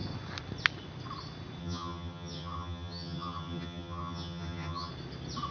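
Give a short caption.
Footsteps and rustling through undergrowth.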